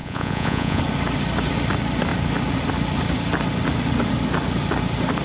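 After a brief silence, a motor runs steadily as a boat travels across lake ice, with light clicks scattered over it.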